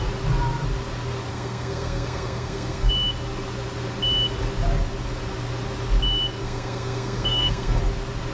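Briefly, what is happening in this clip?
Haas VF2 SS CNC vertical mill running an automatic probing cycle.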